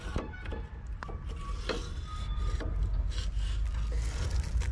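Metal dB-killer baffle being slid out of a Rajdoot motorcycle's silencer by hand, scraping and rubbing against the inside of the pipe with scattered clicks and a few short squeaks.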